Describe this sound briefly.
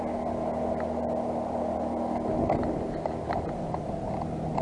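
An engine running steadily.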